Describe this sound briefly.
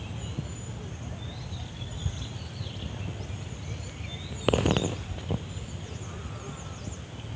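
Scattered small birds chirping and calling faintly over a steady low rumble.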